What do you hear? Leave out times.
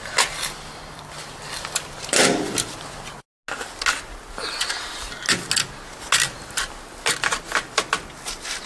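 Scattered gunshots on an outdoor shooting range: irregular sharp cracks, a few louder ones trailing a short echo, with no steady rhythm.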